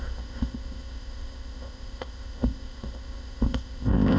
Recording of my flush refill. Korg CM300 Contact Mic. H6 Recorder.